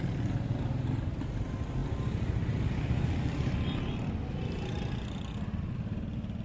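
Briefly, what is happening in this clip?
Busy street traffic, with vehicle engines running steadily.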